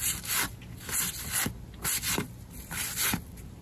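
Cardboard baseball cards sliding against one another as they are flipped through in the hand: a series of faint, short swishes, about two a second.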